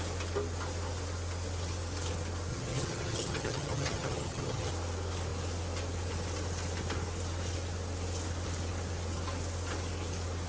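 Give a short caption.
High-pressure water jet hissing as it blasts the inside of a steel vacuum truck tank, over a steady low machine drone.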